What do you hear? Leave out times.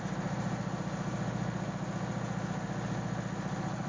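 Yanmar TF300 single-cylinder diesel engine running steadily under load, driving a YMM20 rice milling machine and its grain elevator: a continuous, even machine din.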